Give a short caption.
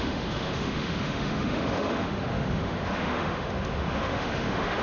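Boeing C-17A Globemaster III's four Pratt & Whitney F117 turbofans running at taxi power as the jet taxis: a steady rumble with a faint high whine over it.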